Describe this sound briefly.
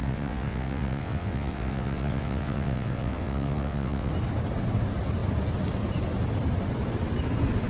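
Steady low rumble of outdoor background noise, heaviest in the bass and with no distinct events standing out.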